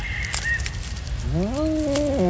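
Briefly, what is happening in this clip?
A cat's drawn-out warning yowl, rising, held.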